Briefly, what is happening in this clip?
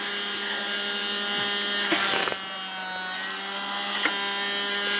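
Toy bubble machine's small electric motor and fan running with a steady buzzing whine while it blows bubbles.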